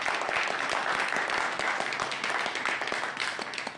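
Audience applauding: many hands clapping densely and evenly, thinning out and fading near the end.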